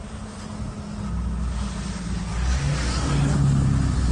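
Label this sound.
vehicle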